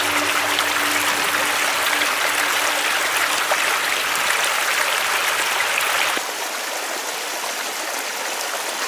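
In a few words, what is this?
stream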